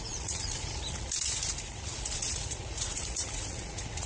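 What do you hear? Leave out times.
Leafy branches rustling and twigs crackling as they are bent and handled.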